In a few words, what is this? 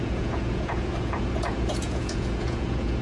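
screwdriver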